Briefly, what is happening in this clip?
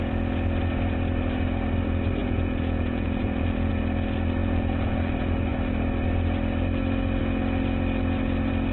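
ATV engine running at a steady pitch while the quad cruises along.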